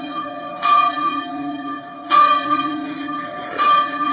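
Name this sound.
church bell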